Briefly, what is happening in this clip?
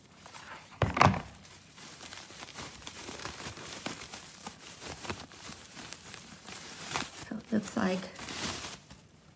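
Paper and cardboard packaging being handled and opened: crinkling and tearing.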